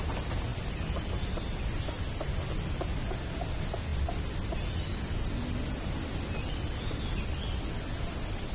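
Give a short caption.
Steady high-pitched drone of an insect chorus, continuous and even throughout.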